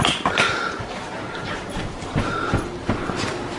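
A dropped smartphone knocking twice on hard surfaces in quick succession under half a second in, followed by soft scuffing and handling noise as it lies and is picked up.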